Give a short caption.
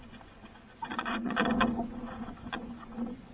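Water lapping and slapping against the hull of a small wooden outrigger boat in irregular surges, with a few light knocks from the boat.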